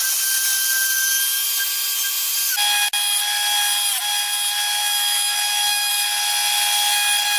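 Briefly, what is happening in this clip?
Small electric power saw running with a steady high whine while cutting plywood.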